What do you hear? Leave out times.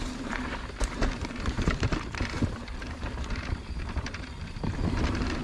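Mountain bike descending a dirt forest trail, heard from a chest-mounted action camera: tyres rolling on dirt, the bike rattling and knocking over bumps, with a low rumble throughout.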